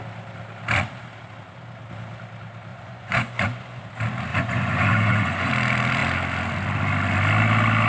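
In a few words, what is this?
truck exhaust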